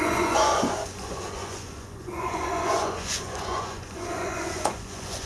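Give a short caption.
A man straining against a stiff 120 kg steel-spring power twister in an underhand grip, letting out four forceful, noisy breaths through nose and mouth. It is a failed attempt: the spring will not bend shut.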